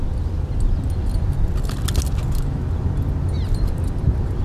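Metal clinking and clicking of a spinnerbait's blades and hook as a hooked fish is swung aboard and handled, with a cluster of sharp clicks about one and a half seconds in, over a low steady rumble.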